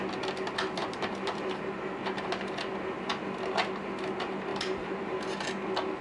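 Irregular clicks and taps of hard plastic as fingers work a figure into the tight cockpit of a Cobra Mamba toy helicopter and press its canopy hatch shut, with a few sharper snaps. A steady low hum runs underneath.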